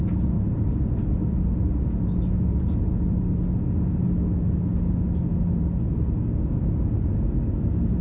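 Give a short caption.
Steady cabin noise inside an Airbus A319 airliner descending on approach: the jet engines' drone and rushing airflow, with a steady low hum that swells and fades slightly.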